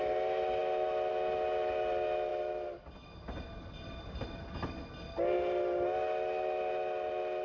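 Chime whistle of a Cumbres & Toltec K-36 narrow-gauge steam locomotive sounding two long blasts, each about three seconds long, with the running train audible in the gap between them. The first blast steps up slightly in pitch just after it starts.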